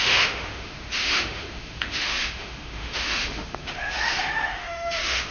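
Footsteps scuffing on gritty concrete, about one a second, as someone walks across the floor slab. Partway through, a bird gives one drawn-out call in the background.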